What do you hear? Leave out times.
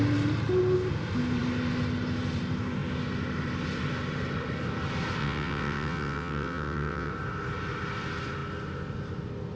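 Claas Lexion combine harvester running in the field.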